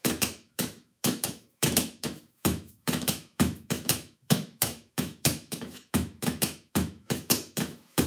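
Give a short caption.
Tap dancing: the metal taps of tap shoes striking a tap board in fast, rhythmic runs of sharp clicks and heel thunks.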